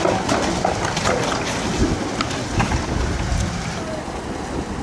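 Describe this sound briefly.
Fireworks crackling and popping.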